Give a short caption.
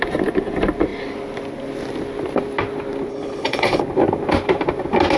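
Scattered light clicks and taps of a motorcycle fairing being shifted into position and screws being started into it by hand.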